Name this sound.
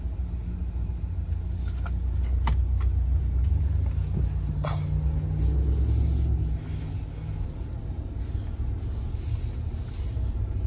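car interior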